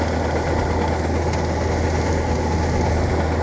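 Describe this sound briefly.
Bizon Z040 combine harvester's engine and machinery running steadily, a loud, even, low drone heard from the open, cabless driver's platform.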